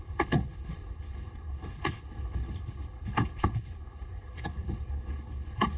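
Plastic interior trim of a Daewoo Matiz's centre console being handled and fitted: about eight sharp clicks and knocks at irregular intervals, over a low steady hum.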